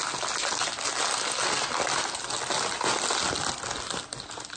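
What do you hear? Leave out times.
Clear plastic packaging of a cookie pack crinkling and crackling as it is peeled open by hand, with a few sharper snaps.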